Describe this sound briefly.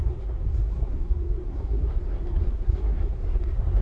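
2009 Nissan Altima Hybrid driving over a gravel dirt road: a steady low rumble from the tyres and road, with a constant hum and a few faint clicks of stones and bumps.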